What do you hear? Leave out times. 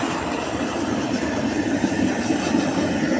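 Gas torch burning steadily as it singes the hair off a slaughtered pig's hide.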